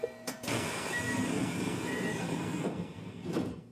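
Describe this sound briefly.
Pneumatic sliding doors of a Kintetsu 1249-series train closing.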